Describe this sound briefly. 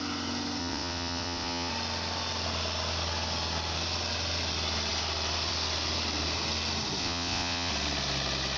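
Diesel tractor engines running steadily under load as tractors pull heavily laden sugarcane trolleys past.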